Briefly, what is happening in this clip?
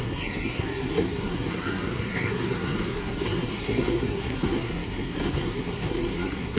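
Tilt-A-Whirl running: a steady, loud rolling rumble of its platforms and spinning cars going round the undulating track, with faint voices and short shouts over it.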